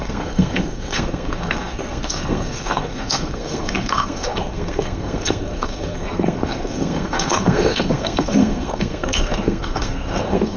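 Close-up chewing and wet mouth smacks of people eating rice and pork curry by hand, made of scattered short clicks. The sharpest smacks come about three seconds in and again about seven seconds in.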